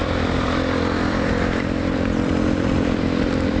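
Motorcycle engine holding a steady note at cruising speed, under a steady rush of wind and wet-road noise from riding in heavy rain.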